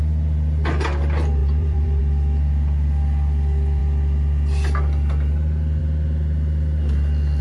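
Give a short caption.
Mini excavator's diesel engine running steadily under hydraulic load as it lifts and swings its pile-driving attachment.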